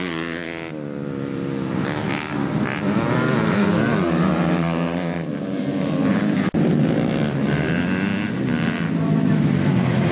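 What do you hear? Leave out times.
Several modified 110cc four-stroke underbone motorcycle engines racing together, each revving up and dropping back again and again as the bikes accelerate, shift and slow for corners.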